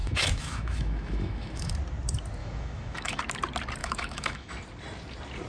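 Food-preparation sounds in quick succession: a knife cutting through a raw chicken on a wooden board, then a wire whisk beating eggs in a plastic bowl, giving a run of rapid wet clicks about halfway through.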